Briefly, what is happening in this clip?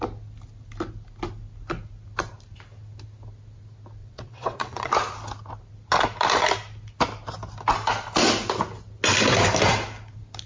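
Plastic pencil case and felt-tip markers handled close up.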